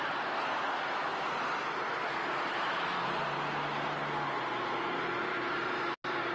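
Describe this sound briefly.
Heavy machinery running steadily, an engine-like drone with a few faint steady tones.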